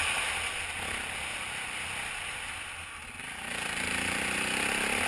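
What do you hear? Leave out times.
Off-road dirt bike engine revving up and down through the throttle as it rides a dirt trail, with steady wind rush over the helmet-mounted microphone.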